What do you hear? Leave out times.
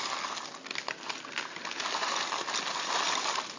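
Irregular rustling and crinkling with small crackles, as of plastic or paper being handled up close.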